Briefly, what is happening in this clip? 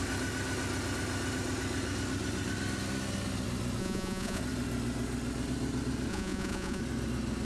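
Honda CBR600F (PC35) inline-four through an Akrapovic aftermarket exhaust, idling steadily and evenly, a sign of a healthy idle. It is blipped with short throttle revs.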